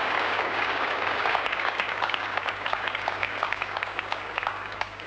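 Audience applauding: dense clapping that thins out to scattered individual claps and dies away near the end.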